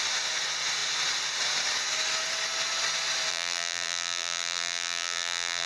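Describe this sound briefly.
Electric angle grinder running continuously while grinding down a weld on thin steel square tubing. Its steady whine shifts slightly in pitch a few times as the disc is pressed onto and eased off the metal.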